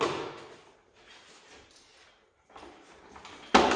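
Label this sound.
clunks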